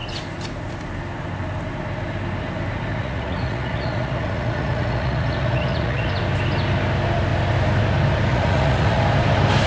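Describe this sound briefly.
Approaching CN freight train, led by a GE C44-9W and an EMD SD70M-2 diesel locomotive.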